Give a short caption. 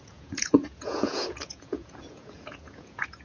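A person chewing a mouthful of egg noodles and vegetable gyoza dumplings, with irregular wet mouth smacks and clicks. One sharper knock.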